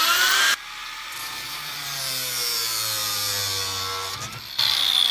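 Angle grinder with a cutting disc slicing PVC conduit. It starts with a rising whine and cuts with a harsh grinding hiss for under a second, then runs on with its pitch sagging and recovering. It cuts again briefly near the end and winds down with a falling whine.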